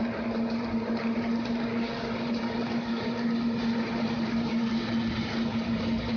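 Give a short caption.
Kyotei racing boats' two-stroke outboard engines running flat out on the course, a steady drone that holds one pitch throughout.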